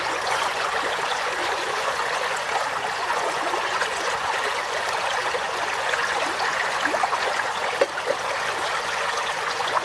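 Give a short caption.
Shallow stream rushing and splashing over rocks, a steady even wash of water.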